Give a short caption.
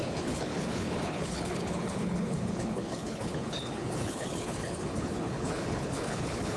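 Passenger train of stainless-steel coaches rolling past at close range: a steady, loud rumble of steel wheels on the rails, with clickety-clack over the rail joints.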